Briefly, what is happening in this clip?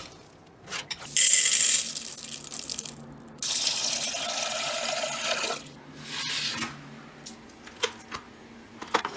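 Kitchen water sounds in several short takes: red beans bubbling in a boiling pot.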